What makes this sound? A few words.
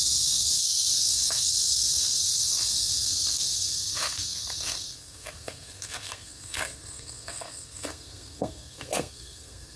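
water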